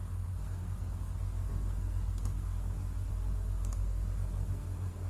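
Two sharp computer mouse clicks, about a second and a half apart, over a steady low electrical hum.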